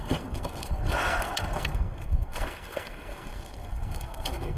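Water splashing and trickling as a landing net is dunked and swished over the side of a boat, with a few sharp knocks of handling.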